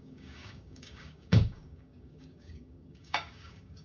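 Two sharp clinks of tableware, about two seconds apart, as a metal spoon and ceramic dishes are handled on a table, with faint rustling before the first.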